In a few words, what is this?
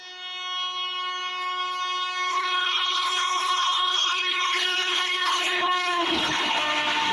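train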